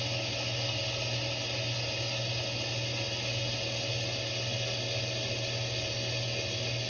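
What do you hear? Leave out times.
8-inch linear actuator's electric motor and gear drive whining steadily as it moves its rod.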